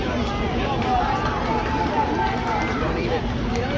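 Voices of people talking around a youth baseball field, overlapping and not clear enough to make out, over a steady low hum.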